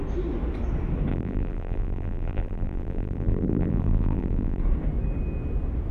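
JR East 209 series electric train running away along the track: a low, steady rumble with a few faint clicks.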